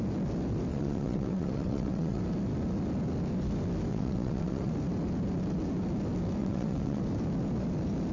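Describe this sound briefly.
Airbus A320-214's CFM56 jet engines running, heard inside the passenger cabin as a loud, steady rumble.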